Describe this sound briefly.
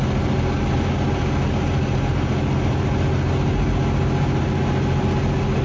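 Semi-truck's diesel engine running steadily while climbing a mountain grade, heard inside the cab as an even, low drone.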